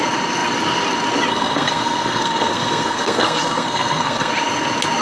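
Steady background hiss with a faint steady whine, then two sharp clicks about five seconds in, a fraction of a second apart, from hands handling an opened blender's plastic base and switch.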